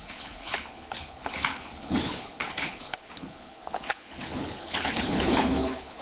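Scattered light clicks and knocks of stainless-steel food bowls and paws on a wooden floor, with a louder, murkier stretch for about a second around four and a half seconds in.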